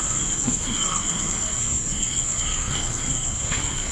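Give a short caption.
Crickets trilling at night: a steady high-pitched trill, with a lower chirp repeating over and over.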